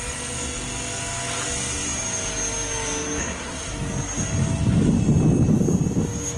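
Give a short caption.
Blade 450 3D electric RC helicopter in flight: the whine of its motor and rotors rising and falling in pitch as it manoeuvres.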